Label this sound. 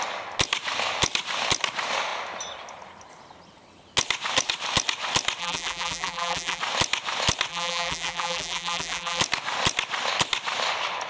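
rifle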